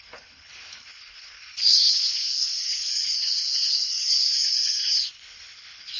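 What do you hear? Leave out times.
Rotary handpiece spinning a rubber polishing wheel.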